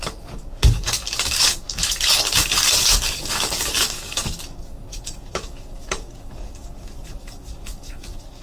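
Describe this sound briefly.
Trading cards handled and flipped through by hand.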